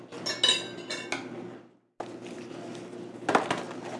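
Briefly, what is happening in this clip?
Snack boxes and wrappers being handled on a wooden table.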